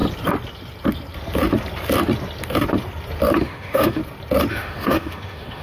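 Knife cutting fresh green garlic, with short sharp strokes at about two a second.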